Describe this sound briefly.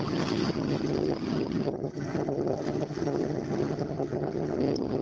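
Wind gusting over the microphone, with water rushing and splashing along the hull of a small sailing dinghy under way.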